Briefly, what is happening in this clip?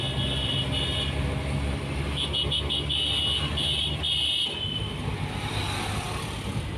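Auto-rickshaw engine running steadily with road noise from inside the open cabin.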